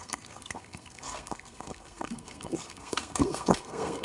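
Small dog licking a person's nose close to the microphone: quick wet tongue smacks and clicks, growing louder in the last second.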